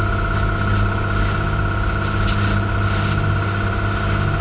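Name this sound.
air compressor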